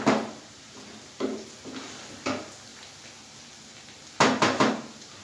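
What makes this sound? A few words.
spatula and pan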